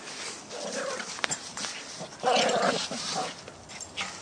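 A small dog vocalizing in short bursts while it plays with a soccer ball, the loudest about two and a half seconds in.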